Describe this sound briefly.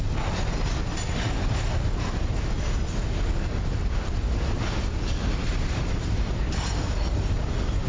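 Double-stack intermodal container train rolling past close by: a steady, loud rumble of wheels and well cars on the rails.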